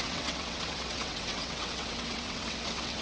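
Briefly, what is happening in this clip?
Steady rain: an even hiss of falling rain with faint scattered drop ticks.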